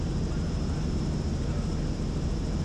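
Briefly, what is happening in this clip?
Helicopter in flight, heard from inside: a loud, steady drone of the rotor and engine with a thin, high, steady whine on top.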